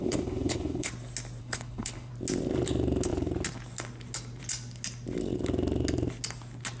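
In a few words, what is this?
dog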